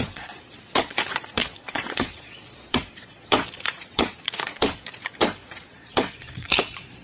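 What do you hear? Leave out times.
A blade chopping into a thin green tree stem.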